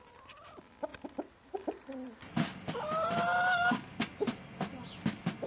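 Chickens pecking grain off a tom drum's head: a scattered run of sharp taps on the drumhead that come faster near the end. A little past the middle a chicken gives one call about a second long, rising slightly.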